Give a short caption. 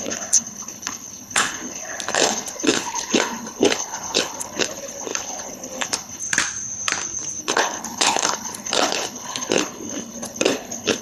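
Pieces of half-roasted grey clay snapped and crumbled between the fingers.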